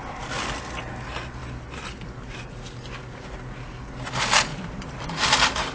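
Biting into and chewing a crunchy fried hush puppy, with two short, louder crunchy sounds about a second apart, roughly four and five seconds in.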